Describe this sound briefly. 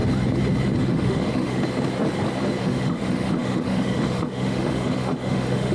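A vehicle's engine running at a steady speed, with dense, irregular rattling over it.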